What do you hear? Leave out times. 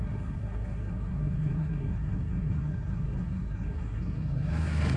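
A narrowboat's diesel engine running steadily at cruising speed, a low hum that shifts abruptly in pitch and level a few times.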